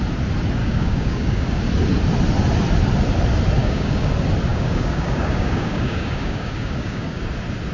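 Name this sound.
surf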